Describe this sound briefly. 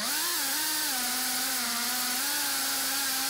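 FPV quadcopter's brushless motors whining loudly, heard from the onboard camera.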